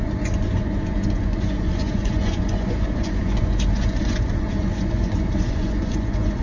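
Steady low hum of a parked car's engine idling, heard inside the cabin, with a few short crunches of potato chips being chewed.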